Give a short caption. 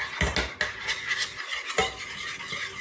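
Metal spoon stirring oat porridge in a stainless steel saucepan, clinking and scraping against the pot. First comes a run of quick separate clinks and taps.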